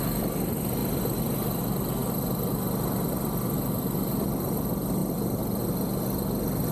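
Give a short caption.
Golf cart driving along a sand beach, a steady rushing drone of wind over the microphone with a thin high whine from the cart's drive that rises and falls as its speed changes.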